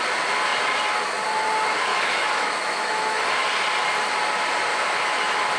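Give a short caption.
Vacuum cleaner running with a steady whine and rush of air as its hose nozzle is drawn through a husky's fur; the air noise shifts briefly several times as the nozzle moves over the coat.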